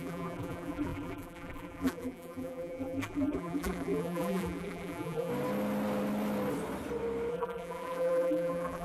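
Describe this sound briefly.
Race car engine heard from inside the cabin, launching from a standstill and accelerating hard, loud throughout. The pitch climbs and drops back at each upshift, several times.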